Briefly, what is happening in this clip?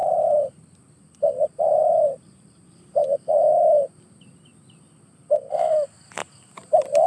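Doves cooing.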